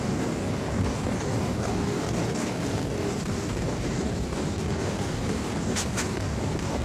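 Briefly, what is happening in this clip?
Racing V8, a GM 5.3-litre LS (LM7) swapped into the car, running hard on track. Its pitch climbs slowly through each gear and drops back, over and over, under a steady rush of wind and road noise on the roof-mounted camera.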